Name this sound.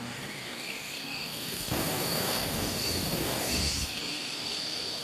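table saw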